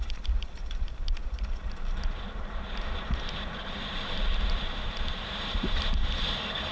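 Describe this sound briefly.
A mountain bike ridden fast down a gravel road, heard from a camera on the rider: wind rumbling on the microphone, tyres on loose gravel, and knocks and rattles over bumps.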